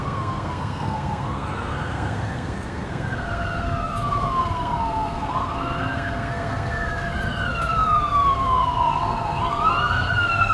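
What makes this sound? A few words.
siren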